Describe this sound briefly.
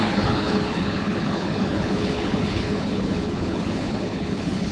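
Embraer A-29 Super Tucano's single turboprop engine and propeller running steadily as the aircraft taxis, a continuous propeller drone with a faint steady whine, slowly getting a little quieter.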